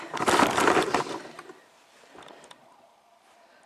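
Footsteps crunching through snow and brushing through dry twigs and branches, with crackling snaps, loud for the first second or so and then dying away to a few faint clicks.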